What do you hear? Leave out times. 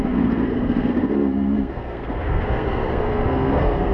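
Yamaha YZ250 two-stroke dirt bike engine riding under throttle, its pitch rising and falling as the revs change.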